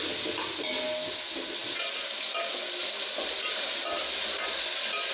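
Sliced onions sizzling in hot oil in a pressure cooker and a pan, stirred with a metal spatula that scrapes and clinks against the pan now and then over the steady frying hiss.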